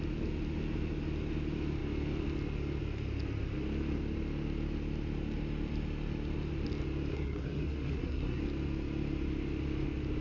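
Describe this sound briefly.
ATV engine running at a slow trail pace, its engine note shifting several times as the thumb throttle is worked.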